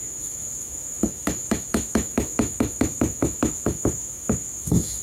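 A rapid run of sharp, evenly spaced clicks, about five a second, starting about a second in and lasting some three seconds, with one more click near the end, over a faint steady high-pitched whine.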